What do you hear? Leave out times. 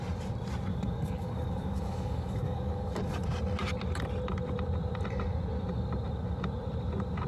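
Small scattered clicks and taps of an Allen wrench turning a screw into a plastic under-dash cover panel as it is tightened, over a faint steady hum.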